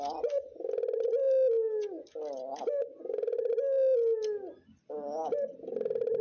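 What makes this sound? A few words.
dove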